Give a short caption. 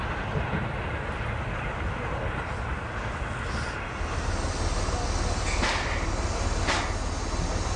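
A passenger train hauled by the LV-class steam locomotive LV-0522 runs past, its coaches' wheels clattering over the rail joints under a steady steam rush as it draws away.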